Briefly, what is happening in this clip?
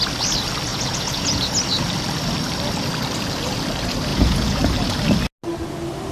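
Steady rushing noise of wind and flowing water under a faint, steady high whine.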